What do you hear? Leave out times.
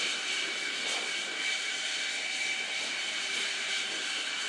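Lockheed U-2's turbofan engine idling.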